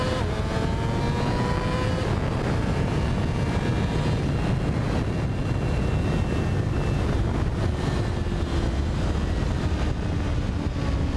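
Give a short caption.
Motorcycle engine running at speed on a race track, under heavy wind rush on the microphone.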